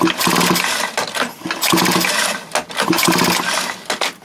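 Stihl MS180 chainsaw's two-stroke engine being pulled over on its recoil starter about three times, roughly one pull every second and a half, without starting, with sharp clicks between the pulls. The cranking is a spark test of the ignition coil with its stop-switch wire disconnected.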